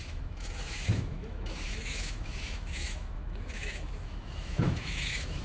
maybachufer, wochenmarkt, fischstand - fischstand, marktende, strassenkehrer
09.09.2008 20:15
fischstand weg, arbeiter kehren die strasse
fish stand gone, workers cleaning the street